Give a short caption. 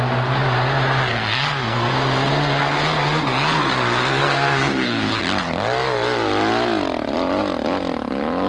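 Hillclimb dirt bike engine revving hard as it climbs a steep dirt hill. Its pitch rises and falls over and over as the throttle is worked.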